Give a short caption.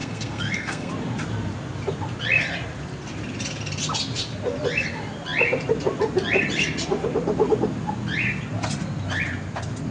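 Courting pigeons flapping their wings.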